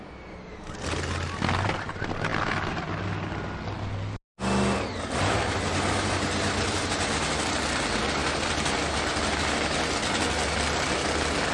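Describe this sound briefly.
Supercharged nitromethane-burning V8 drag racing engine running loud and steady for long stretches, with a fast popping crackle.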